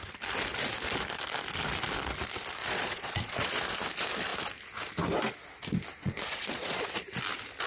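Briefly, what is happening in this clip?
Clear plastic bag and poly mailer crinkling and rustling as a T-shirt is handled and pulled out of them, with sharp crackles throughout.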